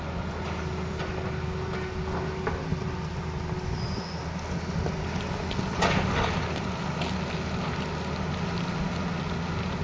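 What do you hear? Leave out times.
Tata Hitachi Zaxis excavator's diesel engine running steadily under load while it digs a rocky road cut. A few sharp knocks of the bucket striking rock.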